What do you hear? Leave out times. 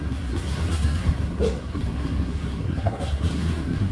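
Freight train's covered hopper cars rolling past close by: a steady, loud rumble of steel wheels on the rails, with scattered clicks and clanks from wheels and couplers.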